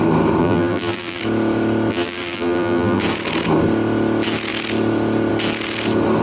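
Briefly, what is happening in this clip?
Motorized FUE punch handpiece of a Trivellini hair-transplant device.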